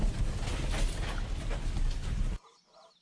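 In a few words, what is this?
pickup truck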